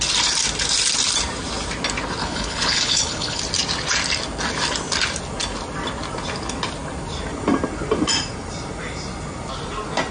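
Clams poured into a pot of simmering tofu soup, their shells clattering for about a second; then shells clicking as the soup is stirred with a wooden spoon. About three-quarters of the way through, the pot's heavy lid is set down with a single sharp clank.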